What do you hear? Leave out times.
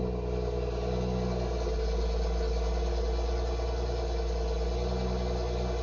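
BMW's turbocharged engine idling steadily just after start-up. It holds a slightly raised idle of around 1,200–1,500 rpm that sags a little. The car has a faulty charge pipe that has put it into limp mode.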